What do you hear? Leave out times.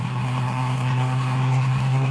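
Quadcopter drone's motors and propellers buzzing steadily: a low, even hum with a hiss over it.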